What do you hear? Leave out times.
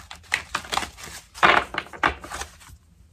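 Deck of cards being shuffled by hand.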